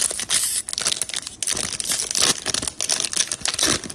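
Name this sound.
booster pack wrapper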